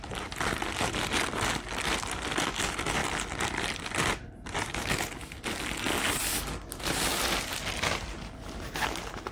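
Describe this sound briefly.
Plastic wrapping crinkling and rustling as a rolled canvas is slid out of its long cardboard box and unwrapped by hand, with scattered sharper crackles.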